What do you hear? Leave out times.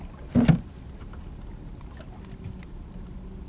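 Steady low hum of the fishing boat's motor while trolling.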